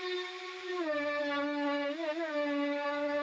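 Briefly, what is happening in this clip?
Makita M3600 plunge router running at full speed, cutting through plywood, with a steady high whine that dips in pitch briefly a few times under load.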